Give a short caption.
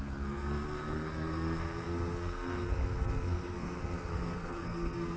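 Yamaha RD125LC YPVS two-stroke single-cylinder engine running under way.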